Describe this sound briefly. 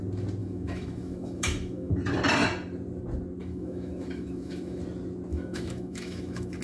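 Kitchen clatter of dishes and utensils being handled: scattered light clicks and knocks.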